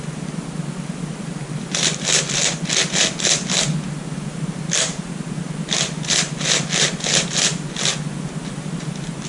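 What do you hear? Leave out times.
Layers of a 4x6x8 shapeshifter cuboid puzzle, built from an MFJS Meilong 8x8 with 3D-printed plastic extensions, being turned by hand: short plastic clicks in quick runs.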